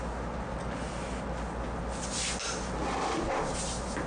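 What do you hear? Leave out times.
A teapot being set down.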